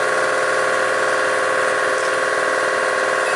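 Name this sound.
hammer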